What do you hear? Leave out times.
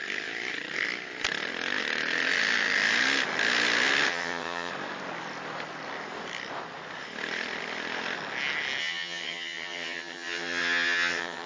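Yamaha motocross bike's engine at race pace, heard from a helmet-mounted camera: it revs up and falls back with the throttle.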